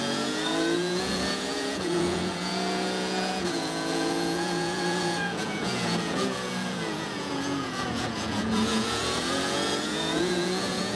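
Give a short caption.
Porsche 911 GT3 Cup car's flat-six engine heard from inside the cockpit at racing speed.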